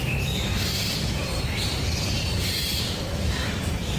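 Steady low rumble of outdoor background noise, with faint short high chirps a couple of times.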